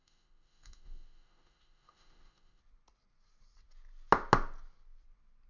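Plastic handling noise as a trading card is slid into a soft penny sleeve and a rigid plastic toploader: faint rustles and soft knocks, then two sharp clicks close together a little past four seconds in.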